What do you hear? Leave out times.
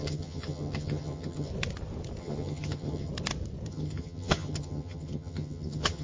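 Log fire in a fireplace crackling, with scattered sharp pops over a steady low rumble of flames.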